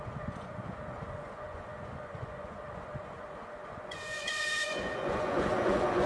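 TGM6V diesel-hydraulic shunting locomotive running as it approaches, at first a low engine rumble. Just after halfway it gives a short horn blast of under a second, then the engine runs much louder and closer.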